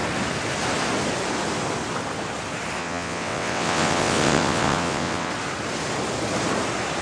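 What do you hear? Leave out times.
Ocean waves: a steady rushing wash that swells and eases several times.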